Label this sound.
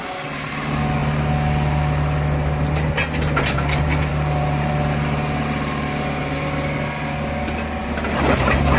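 excavator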